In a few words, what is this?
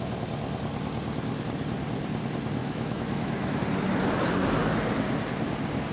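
motorcycle engine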